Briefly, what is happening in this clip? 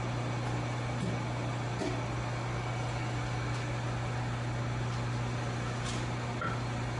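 Steady low hum from the powered-up Sheldon lathe, with about five sharp clicks and knocks as its controls are handled.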